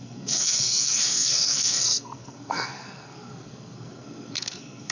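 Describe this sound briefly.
Aerosol can of Plasti Dip spraying in about six bursts, each hiss starting and cutting off sharply.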